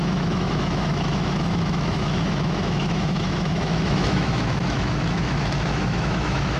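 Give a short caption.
Diesel engines of asphalt-paving machinery running steadily: a deep, even engine drone with no break.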